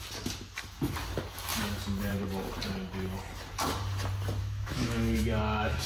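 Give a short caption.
Indistinct, low-level male talk in a small workshop room.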